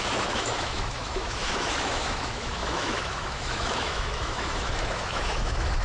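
Lake water lapping at the bank with wind rumbling on the microphone, the gusts growing stronger near the end.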